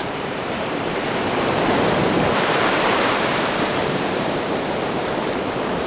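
Ocean surf: waves breaking and washing up the beach, a steady rushing wash that swells to its loudest about halfway through.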